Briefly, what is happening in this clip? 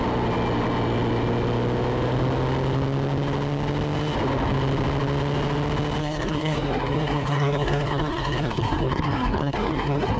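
Honda VFR400's V4 engine running hard, recorded onboard, over steady wind rush. Its pitch sinks and climbs.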